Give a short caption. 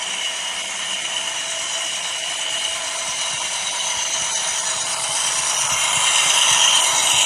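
HO scale model freight train running past on the layout track.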